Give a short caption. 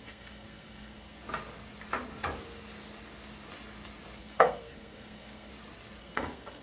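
Wooden spoon stirring chopped onions frying in a metal sauté pan, over a faint steady sizzle.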